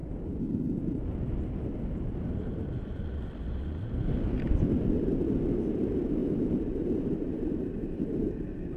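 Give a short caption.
Airflow buffeting the camera microphone during a tandem paraglider flight.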